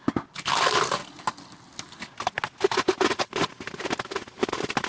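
Dry plaster powder poured from a plastic bucket into a bucket of water to slake it: a brief loud rushing hiss about a second in, then a run of small crackles and ticks as the powder keeps sprinkling in.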